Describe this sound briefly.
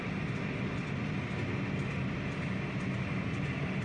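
Automatic car-wash tunnel equipment running: a steady low motor hum under the spray and the rotating cloth brushes.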